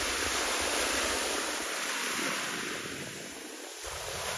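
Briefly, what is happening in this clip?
Wind buffeting the microphone in gusts over an even rushing hiss.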